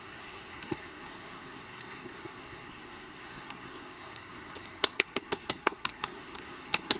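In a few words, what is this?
hands kneading meat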